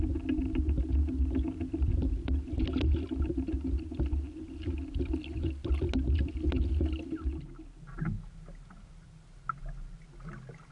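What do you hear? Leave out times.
A small boat's motor runs at low speed as the skiff moves.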